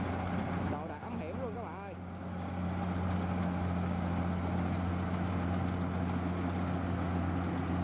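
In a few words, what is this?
combine harvester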